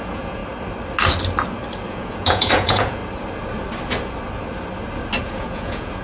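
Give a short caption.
A steady hum and hiss from the stovetop, where greens are blanching in a pan of boiling water.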